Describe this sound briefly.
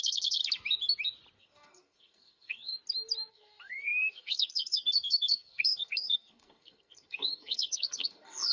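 Goldfinch × canary hybrid (a mule) singing.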